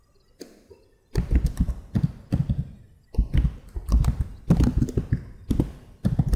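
Computer keyboard typing: rapid keystrokes in bursts with short pauses, starting about one and a half seconds in.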